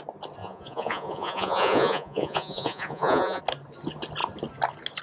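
Noodles being slurped into the mouth in several short, loud sucking bursts, with wet chewing and mouth clicks between them.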